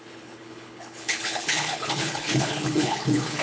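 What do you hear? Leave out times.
Liquid splashing and gurgling, with many small pops.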